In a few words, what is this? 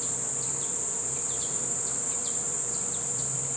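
insects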